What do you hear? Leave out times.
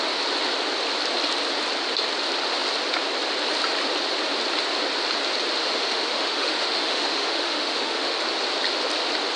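Fast-flowing river water rushing steadily, with a few faint clicks.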